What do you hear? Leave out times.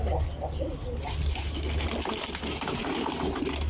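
Domestic pigeons cooing low in a cardboard box.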